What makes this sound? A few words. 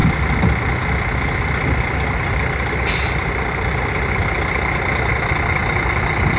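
truck engine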